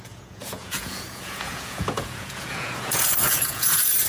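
Small loose objects being handled, with a single click about two seconds in and a brief jingling rattle, like keys or small metal items shaken together, in the second half.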